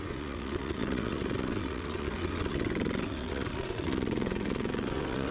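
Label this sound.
dirt bike engine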